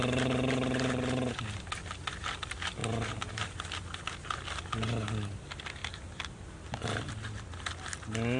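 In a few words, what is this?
voice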